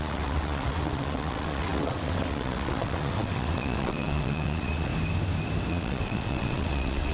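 Loud, steady low rumble with a rushing noise above it, like traffic or wind, in a tiled underpass. A thin, high, steady whine joins about halfway through and holds until near the end.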